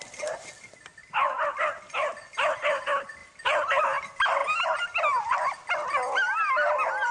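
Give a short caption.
Beagles baying at a wild boar, the sound of hounds holding game at bay.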